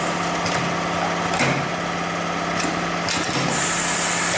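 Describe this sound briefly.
Computer-controlled industrial pattern sewing machine running a stitching cycle: a steady mechanical running and rattling of the needle drive and moving template carriage.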